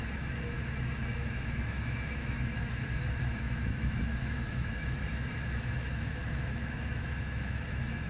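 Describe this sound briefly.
Aircraft turbine engines running steadily: a low rumble under an even, high whine that does not change.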